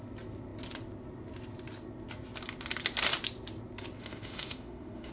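Wrapper of a trading-card pack being torn open and crinkled by hand, in several short crisp rustles, the loudest a little past the middle.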